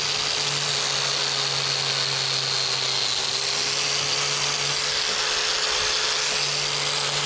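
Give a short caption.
A few small clicks as a wire cup brush is threaded onto an angle grinder.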